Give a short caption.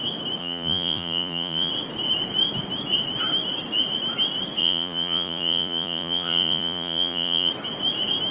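Dense chorus of spring peepers: many frogs peeping at once, high calls overlapping into one unbroken ringing sound.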